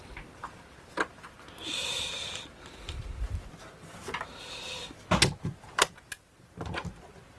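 Handling noise from soldering-iron leads and an iron being moved about and connected to a soldering station. Two short scrapes of cable rubbing, a dull knock, and scattered sharp clicks and knocks.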